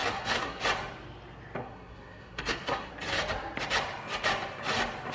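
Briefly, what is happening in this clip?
Carrot being grated on a large stainless-steel box grater.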